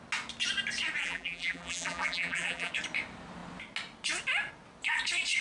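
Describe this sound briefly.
Budgerigar warbling and chattering.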